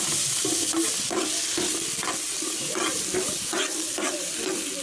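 Chopped onion sizzling in hot oil in a cooking pot, a steady hiss. Metal utensils clink and scrape against the pot in irregular knocks as the onion is tipped in and stirred.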